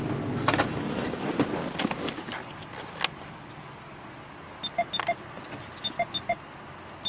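Laptop keyboard keys pressed with a gloved finger: several quick clicks a little past the middle and another cluster near the end. Before that there is a low steady hum with a few knocks, which fades out about two and a half seconds in.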